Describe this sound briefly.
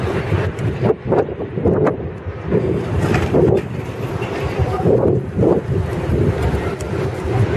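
Outdoor vehicle noise with low rumble and wind on the microphone, with some voices in the background.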